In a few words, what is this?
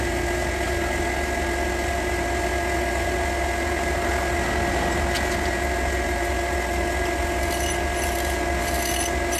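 surface grinder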